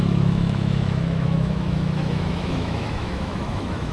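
A motor vehicle's engine running close by with a low drone, fading after about two and a half seconds as it moves away, over steady street traffic noise.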